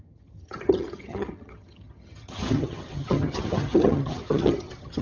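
Irregular rustling, scraping and knocks of a purse and its packaging being handled and moved aside, with a sharp click about half a second in and busiest in the second half.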